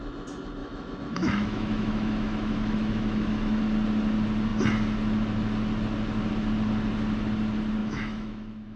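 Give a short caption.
A steady machine hum: a quieter background drone.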